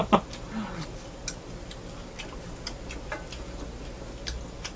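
Scattered light clicks and taps, about eight, spaced irregularly: the small sounds of eating and of a metal utensil working butter-roasted rice cakes in a frying pan.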